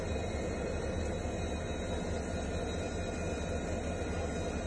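Diesel engine of a WDP-4D passenger locomotive (an EMD 16-cylinder two-stroke) running steadily with a deep, even hum as the locomotive creeps up to a coach for coupling.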